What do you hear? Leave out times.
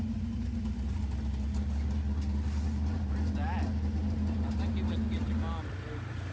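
Dirt-track modified race cars running on the track, engines wavering up and down in pitch.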